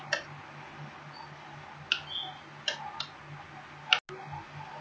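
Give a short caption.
Computer mouse clicking: scattered single clicks, about eighteen in all.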